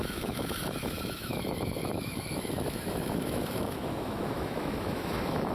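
Loud, steady wind noise buffeting the microphone.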